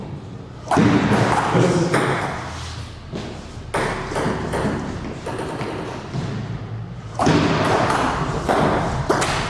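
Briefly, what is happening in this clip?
Table tennis rallies: the celluloid ball clicking off rubber-faced paddles and bouncing on the tabletop in quick alternation. The rallies come in several bursts with short pauses between, in a reverberant hall.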